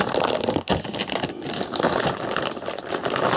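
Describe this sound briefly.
Clear plastic packaging bag crinkling and rustling as it is handled and pulled off a black RC pit stand, in three long stretches of rustling.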